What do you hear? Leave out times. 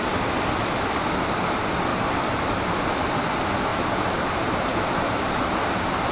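Steady rush of a shallow stream flowing over rocks, with a constant even hiss and no changes.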